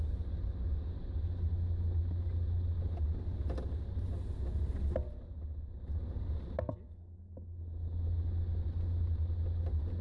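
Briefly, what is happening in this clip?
Steady low rumble of wind buffeting the phone's microphone, over Land Rover Discovery 4x4s crawling through deep mud some way off.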